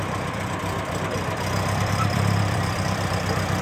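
1919 Templar roadster's four-cylinder engine running at low speed as the car rolls slowly past, a steady low drone that swells slightly about two seconds in; the engine is running rich.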